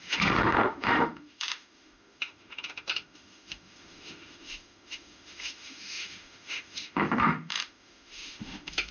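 Screwdriver work on a sheet-metal shielding cage as its screws are backed out: two loud metallic clanks about half a second in and another shortly before the end, with small clicks and scrapes between.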